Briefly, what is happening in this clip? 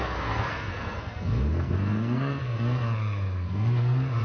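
Historic rally cars at full effort on a gravel stage: engines revving hard and dropping back through gear changes.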